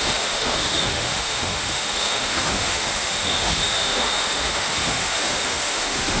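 Hurricane-force wind and driving rain: a loud, steady rush with a faint high whistle running through it, cutting off suddenly at the very end.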